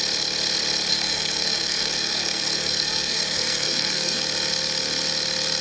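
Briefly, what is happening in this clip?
Small all-metal hot-air Stirling engine running steadily at about 2,200 RPM, its flywheel spinning with an even, unchanging whir.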